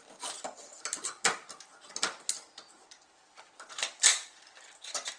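Irregular plastic clicking and rattling from a vintage 1980s Inspector Gadget action figure being handled as its extended telescoping legs are worked back down, with a few louder sharp clicks.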